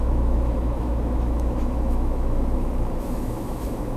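Steady low-pitched background hum with a little hiss, with no distinct events; a faint high hiss comes in near the end.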